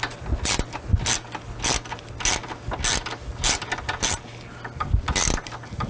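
Ratchet with a T25 Torx socket tightening a radiator mounting bolt. The pawl clicks in a run of short strokes, about two a second, with a brief pause near the end.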